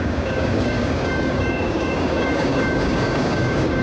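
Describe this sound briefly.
Double-stack intermodal well cars rolling past: the steady rumble and clatter of steel wheels on the rails, with a thin high-pitched ringing tone over it.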